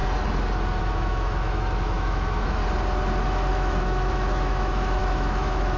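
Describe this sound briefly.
UTB Universal 650 tractor running steadily, with a constant whine over the engine's low rumble.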